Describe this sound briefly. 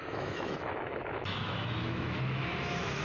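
Busy road traffic: car and motorbike engines running over steady road noise.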